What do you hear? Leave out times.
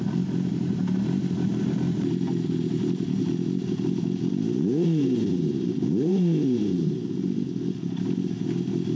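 Honda CB400Four inline-four engine with a short aftermarket exhaust pipe, idling and blipped repeatedly so the revs rise and fall.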